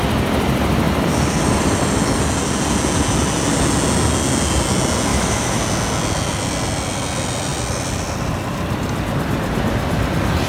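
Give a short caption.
A vehicle running along a road: a steady engine drone with road and wind rush.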